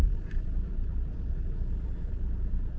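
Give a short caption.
Car driving on a city street.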